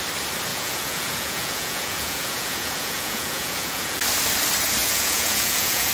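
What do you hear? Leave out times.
Waterfall and stream water rushing steadily.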